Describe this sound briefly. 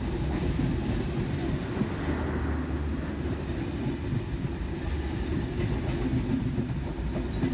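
A diesel-hauled Bangladesh Railway intercity passenger train approaches, growing steadily louder.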